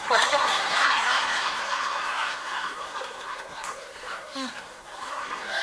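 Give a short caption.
Theatre audience laughing.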